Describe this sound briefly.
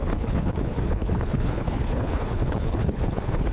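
Steady wind rushing over the microphone of a motorcycle riding at speed, a dense low noise with no break.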